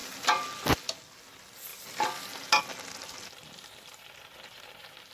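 Chicken pieces and sliced onion sizzling in oil in a stainless steel pot as they are turned over, with a few knocks and scrapes of the utensil against the pot in the first three seconds, then a faint steady sizzle.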